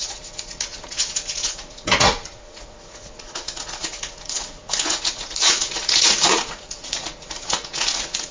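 Scissors cutting open a trading-card pack's wrapper, then the wrapper crinkling and the cards being pulled out and handled: a run of light clicks, snips and rustles, with a sharp click about two seconds in and a busier stretch a little past halfway.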